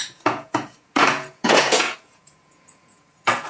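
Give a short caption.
Small metal bolts, washers and nuts handled and set down on a wooden tabletop.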